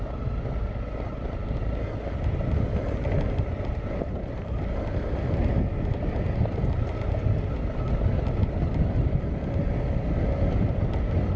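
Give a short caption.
Honda single-cylinder four-stroke dual-sport motorcycle running at low speed in low gear, heard from the rider's helmet, with its chassis rattling and jolting over loose lava rock.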